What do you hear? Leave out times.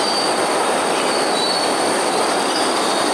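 Outdoor ambience: a steady background hiss with a thin, steady high insect drone, and scattered short, faint high chirps of small birds a few times.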